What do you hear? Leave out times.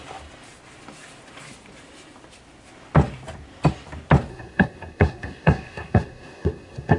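Knocks and taps on a wooden cutting board as biscuit dough is pressed flat by hand and cut with an upturned drinking glass.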